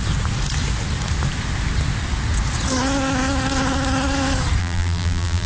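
A flying insect buzzing close by for a little under two seconds, starting about halfway through: a steady, slightly wavering hum.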